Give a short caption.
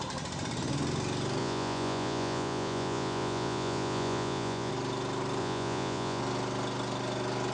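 Nuvair MCH16 high-pressure breathing-air compressor and its small petrol engine starting up.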